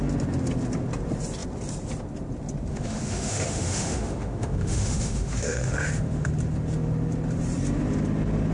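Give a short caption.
Inside the cabin of a 2015 Toyota 4Runner on the move: its 4.0-litre V6 engine runs with road noise.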